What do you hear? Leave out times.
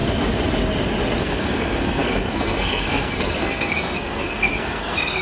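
A New York City subway train of R142A cars runs along the elevated steel track.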